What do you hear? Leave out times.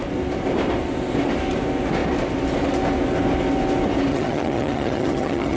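Running noise heard inside a JNR 123 series electric train car at a steady speed: a steady hum from the running gear, with the wheels clicking over rail joints.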